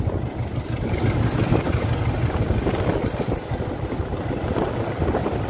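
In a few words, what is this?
diesel engine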